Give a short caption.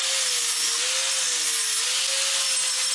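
Angle grinder running against a freshly sand-cast aluminum bowl to clean up the casting: a steady motor whine that wavers slightly in pitch over a continuous grinding hiss.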